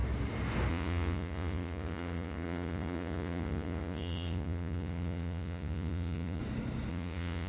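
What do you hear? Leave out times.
Diesel engine of a KSRTC bus running under the driver's-cab floor, with steady road and cabin rumble.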